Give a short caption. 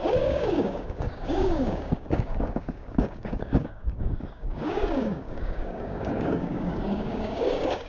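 Traxxas Slash 4x4 electric RC truck driving through snow, its motor whine rising and falling over and over with the throttle.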